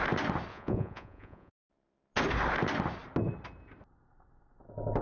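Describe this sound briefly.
.50 BMG rifle shots.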